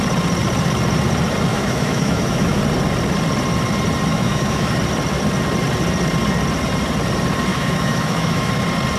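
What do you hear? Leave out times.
Bell Boeing MV-22 Osprey tiltrotors running on the ground with their proprotors turning in helicopter mode, their turboshaft engines at a steady idle. The sound is a loud, steady turbine whine with several high steady tones over low engine and rotor noise.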